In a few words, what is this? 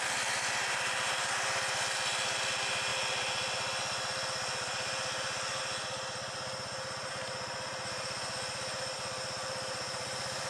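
vehicle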